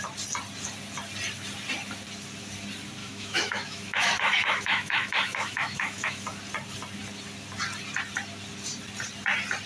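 Kitchen knife slicing onions on a plastic cutting board: a run of quick cutting strokes, loudest and fastest about four and a half seconds in, over a faint steady hum.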